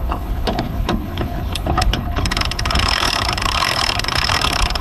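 Sailboat mast winch ratcheting as the halyard is wound in under the load of an outboard motor: scattered pawl clicks at first, then about two and a half seconds in a much faster, denser run of clicking with a hiss that stops suddenly after about three seconds.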